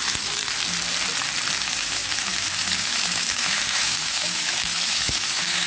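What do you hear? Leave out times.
Strips of contra filé (beef sirloin) frying in hot olive oil in a small frying pan: a steady, dense sizzle with occasional pops.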